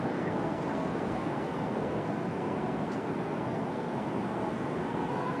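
Steady, echoing wash of noise inside a large indoor stadium: the murmur of the audience and the arena's room sound.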